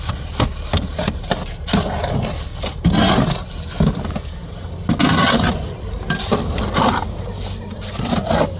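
A small shovel scraping and scooping wet mortar in a shallow mortar tray: a series of irregular scrapes, the longest a little past halfway.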